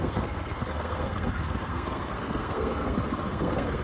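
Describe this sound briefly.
Motor vehicle driving along a rough dirt road: continuous engine rumble and ride noise.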